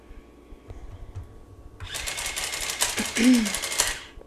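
Keys of a Casio desk calculator being punched in a quick run of clicks, a few scattered taps first and then a dense burst of keypresses about two seconds in, as a subtraction is worked out.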